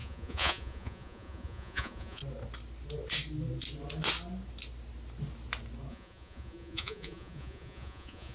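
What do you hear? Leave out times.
Civivi Vision FG folding knife being flipped open and closed by hand: a scattered series of sharp clicks and snaps as the blade swings out and locks, and is released and shut, with soft handling sounds between.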